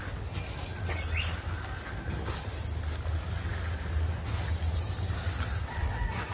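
Soft rustling and crinkling of young coconut-leaf strips being threaded and pulled tight while weaving a puso, over rural outdoor background with a steady low hum and a short bird chirp about a second in.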